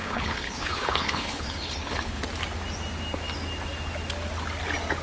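Outdoor pond-side ambience: scattered short bird chirps over a steady low hum, with faint splashes and clicks from men wading in shallow water.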